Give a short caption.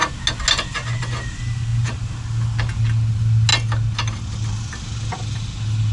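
Steel wrench and pliers clicking and clinking on a tie rod end's nut as it is worked off the stud, in irregular sharp ticks, single and in quick little runs, over a steady low hum.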